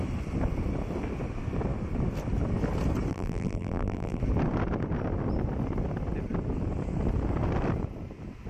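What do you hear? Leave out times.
Wind buffeting the microphone of a phone filming from a moving vehicle, a continuous low rumble with road noise underneath.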